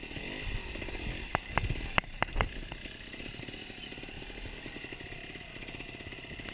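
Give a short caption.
Trials motorcycle engine running at low revs with throttle blips as the bike picks its way over roots, logs and leaves, with frequent knocks and clatter from the bike.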